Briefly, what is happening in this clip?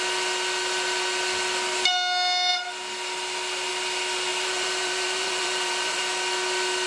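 High-speed CNC router spindle at 22,000 RPM with a 0.5-inch carbide end mill milling aluminium: a steady high whine over a constant hiss of mist-coolant spray.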